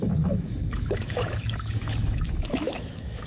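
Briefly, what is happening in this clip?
Water splashing beside a small boat, with knocks and clatter against the hull, as a hooked fish is fought at the surface and lifted aboard.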